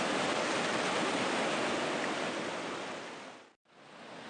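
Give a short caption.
Rushing whitewater of a small brook in full flood, swollen over its banks by snowmelt and heavy rain: a steady rushing noise.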